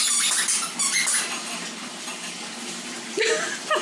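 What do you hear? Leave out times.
Yorkshire terrier and ferret tussling over a plush toy.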